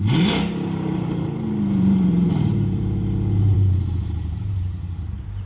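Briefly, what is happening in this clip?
Mercedes-Benz ML55 AMG's 5.4-litre V8 revving repeatedly through its new exhaust, the pitch sweeping up and falling back with each blip.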